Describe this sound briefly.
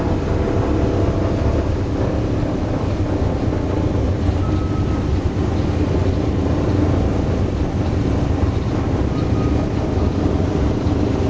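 B-17 Flying Fortress's four Wright R-1820 Cyclone radial engines running steadily at taxi power, heard from inside the bomber's nose as it taxis.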